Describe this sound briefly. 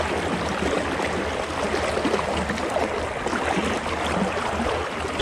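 Fast current rushing and swirling around a wading angler.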